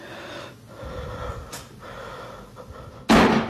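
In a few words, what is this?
scream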